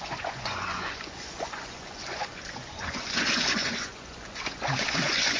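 Shallow stream water splashing and sloshing as a person wades and scoops and slaps at it with his hands, in irregular bursts that are loudest a little past halfway and again near the end.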